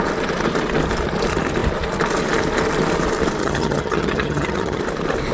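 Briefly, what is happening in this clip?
Steady wind and road noise from riding, picked up by a bike-mounted action camera.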